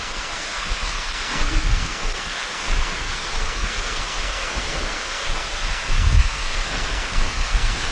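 Steady forest ambience: an even hiss of leaves rustling in the wind, with irregular low bumps, the loudest about six seconds in.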